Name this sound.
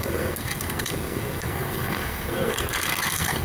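toy train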